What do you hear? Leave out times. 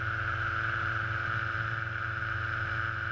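Paramotor engine and propeller running steadily in flight.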